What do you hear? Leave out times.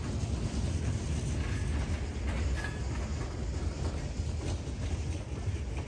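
Freight train of open-top and covered hopper cars rolling past close by: a steady heavy rumble of steel wheels on rail, with scattered wheel clicks.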